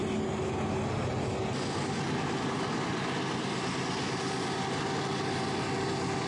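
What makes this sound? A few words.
freight train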